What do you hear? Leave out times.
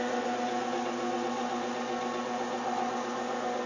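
A steady electric hum made of several even tones, unchanging throughout.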